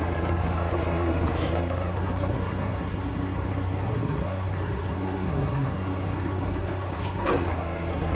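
Narrowboat diesel engine running steadily at low revs, a constant low hum. A single sharp knock about seven and a half seconds in.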